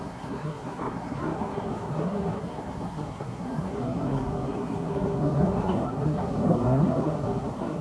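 Thunder rolling: a long, deep rumble that comes in suddenly, swells to its loudest about two-thirds of the way through, then slowly dies away.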